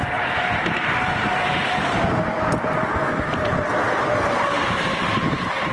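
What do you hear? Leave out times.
Wind rushing over the microphone of a camera riding along on a bicycle.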